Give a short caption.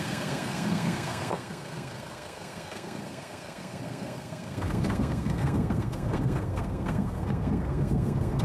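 Land Rover Freelander engine running and driving, heard from inside the car.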